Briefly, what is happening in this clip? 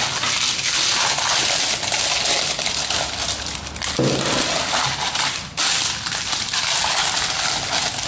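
A wire whisk beating batter in a stainless steel bowl with rapid scraping strokes. After a short break this gives way to baking parchment paper rustling and crinkling as it is handled and pressed over a cake tin base, with a few sharp knocks.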